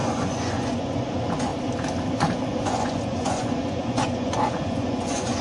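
Metal fork stirring a thick, grainy mix of sugar, corn syrup and butter in a metal saucepan, scraping and squishing against the pan in irregular strokes about twice a second, over a steady low hum.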